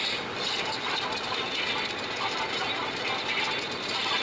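Fast, continuous scratchy rubbing of an eraser and pencil on paper, sped up so that it runs together into a dense ratchety rasp.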